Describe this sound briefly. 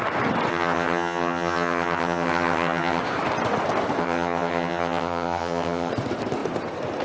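Gauge 1 live-steam model locomotive running along its track, heard close up from its tender.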